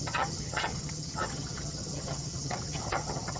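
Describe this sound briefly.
Steady high buzz of summer insects, broken by a few sharp metallic clicks and clanks from the swing-out spare-tyre carrier on a Toyota Hilux Surf as it is unlatched and swung.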